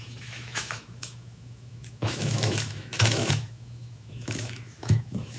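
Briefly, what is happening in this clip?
Clear plastic bag crinkling and rustling as jewelry is slipped into it and the bag is handled, in irregular short rustles.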